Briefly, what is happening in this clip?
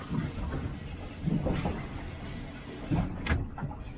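Wind and choppy water noise around a boat, with an uneven low rumble and a few knocks.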